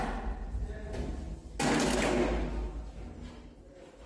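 Green folding table with metal legs being folded up and moved on a tile floor: a clattering knock just after the start and a louder one about one and a half seconds in, each trailing off over about a second.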